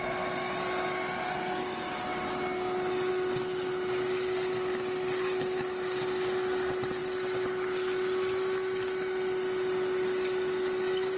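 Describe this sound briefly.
Shop-Vac wet/dry vacuum running with a steady motor whine over a rushing hiss as its hose sucks dirt and debris off a concrete floor.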